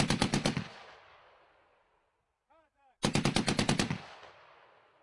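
M2 .50-caliber heavy machine gun firing two short automatic bursts of about seven rounds each, roughly ten shots a second, the second burst about three seconds after the first. Each burst trails off in a ringing echo.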